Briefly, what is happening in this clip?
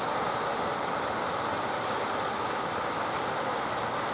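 Steady rushing of surf mixed with the running engines of small outrigger fishing boats coming in through the waves, with no distinct events.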